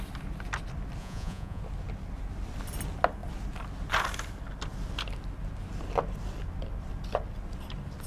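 Sheets of paper pressed and smoothed onto a whiteboard: scattered light taps and clicks with a brief paper rustle about four seconds in, over a steady low hum.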